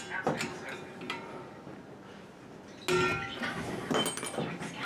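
Metal clinks and knocks from handling the valve head and handle of a CO2 fire extinguisher: a few light clicks at first, then a loud, ringing metallic clank about three seconds in and another about a second later.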